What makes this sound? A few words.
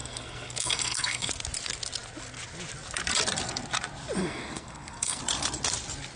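branches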